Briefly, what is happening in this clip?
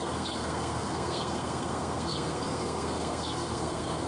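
Steady city background hum from distant traffic.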